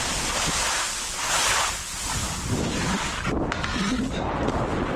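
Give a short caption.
Wind buffeting the helmet camera's microphone at skiing speed, over the hiss and scrape of skis running through soft spring slush.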